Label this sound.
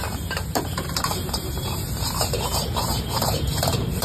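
wok ladle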